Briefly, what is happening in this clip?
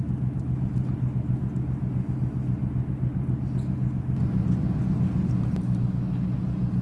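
An engine running steadily with a low drone.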